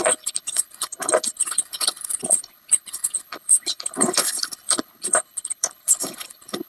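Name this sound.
screwdriver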